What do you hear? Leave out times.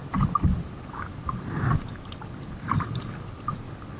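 Soft water sloshing with small splashes from a fish hanging on the line at the surface. A few brief splashes or handling knocks stand out.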